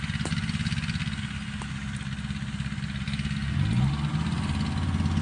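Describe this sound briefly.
Crawler rice combine harvester's engine running steadily.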